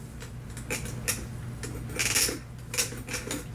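Irregular light metallic clicks, clinks and short scrapes of a small metal sewing machine and its parts being handled, over a steady low hum.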